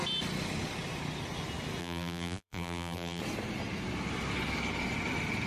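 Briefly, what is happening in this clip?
Town-street traffic: motorcycles and cars passing, with a few short vehicle horn toots.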